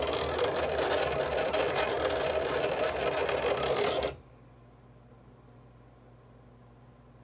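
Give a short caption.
Silhouette Cameo 4 cutting machine running a cut with its automatic blade. A quick run of sharp clicks comes first.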